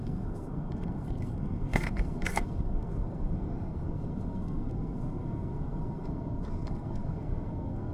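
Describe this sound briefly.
Steady low outdoor rumble with a faint steady tone, broken by a handful of short clicks and beeps from button presses on a rail ticket vending machine's touchscreen and keypad.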